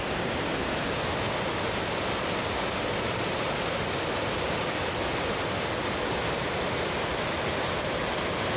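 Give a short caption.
Waterfall and whitewater rushing, a steady dense hiss of falling and churning water. Its high end shifts brighter and duller a few times.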